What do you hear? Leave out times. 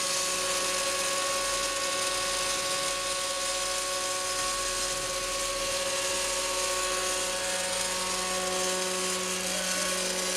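Twin MIG/MAG welding torches of an automatic circumferential welding machine welding the seams of an LPG cylinder: a steady hiss from the arcs, set at about 254 A and 27.6 V, over a steady hum from the machine.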